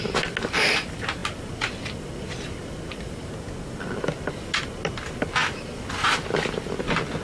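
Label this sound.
handling noise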